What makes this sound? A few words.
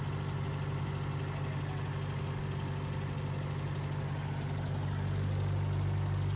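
tractor engine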